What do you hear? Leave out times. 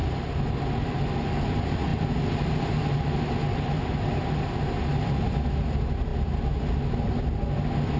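Steady rush of air past a glider's cockpit in flight: an even, unbroken wind noise with a low rumble.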